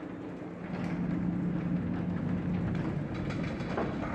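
A steady low machine hum, with a couple of light knocks about four seconds in.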